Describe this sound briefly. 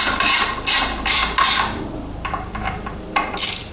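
Hand ratchet clicking in several runs of quick, evenly spaced clicks, with pauses between, as T27 Torx fasteners are backed out of an air cleaner backing plate. Metal parts are handled and rubbed between the runs.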